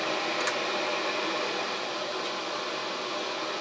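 Vent hood exhaust fan running steadily, a continuous airflow noise, with one small click just over half a second in.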